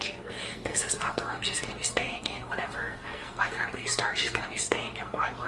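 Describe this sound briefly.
A woman whispering to camera in a low, hushed voice, with no voiced speech.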